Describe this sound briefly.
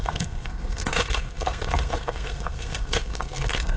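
Blocks of gym chalk squeezed and crumbled by hand, giving an irregular run of soft crunches and sharp crackles as the chalk breaks apart into powder.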